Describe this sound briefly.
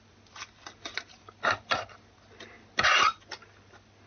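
Slime being squished and stretched by hand: a scatter of small sticky clicks and pops.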